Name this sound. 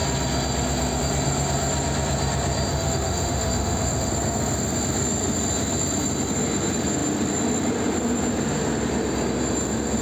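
diesel locomotive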